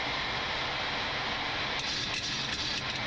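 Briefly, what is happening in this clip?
Steady rush of jet engines and airflow on a Boeing 737's flight deck during the initial climb just after liftoff.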